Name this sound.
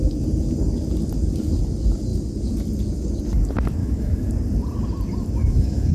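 outdoor ambience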